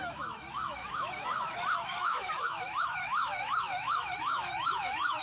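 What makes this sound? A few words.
siren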